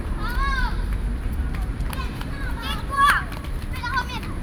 Chiang Kai-shek Memorial Hall, Taipei - Tourists
Square entrance, Sony PCM D50+ Soundman OKM II